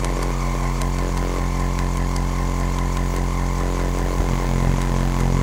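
Small electric drive motor of an RC paddle-wheel boat running steadily, a constant buzzing drone with a hum underneath.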